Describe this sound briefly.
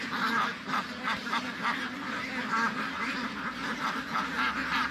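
A large flock of white domestic ducks quacking all together: a dense, continuous chorus of many overlapping quacks with no let-up.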